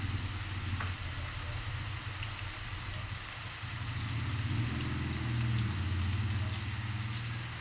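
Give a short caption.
Diced meat sizzling steadily as it fries in a wok.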